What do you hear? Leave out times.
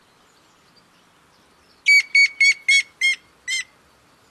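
Grey-headed woodpecker singing: two series of clear, evenly spaced whistled notes.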